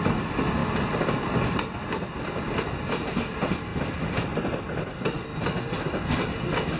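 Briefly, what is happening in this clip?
Amtrak train hauled by an ACS-64 electric locomotive rolling past on a nearby track: a loud, steady rumble with the clickety-clack of wheels over the rails.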